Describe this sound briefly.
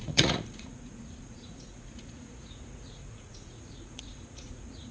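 Small clicks and knocks from handling scissors and a zip-tied bungee cord, in three short clusters.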